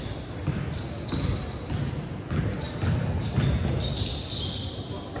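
Basketball bouncing repeatedly on the court, roughly two bounces a second, with sneakers squeaking in short high chirps and faint voices behind.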